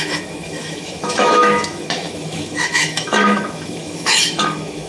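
A metal spatula scraping and clinking against a metal kadhai and a steel plate as roasted cashews and almonds are scooped out. There are about five separate strokes, the two loudest with a short metallic ring.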